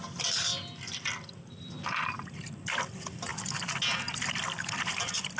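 Hands swishing and rubbing raw peanut kernels in water in a steel bowl, washing off loose skins and soil: a few separate splashes, then steadier swishing near the end.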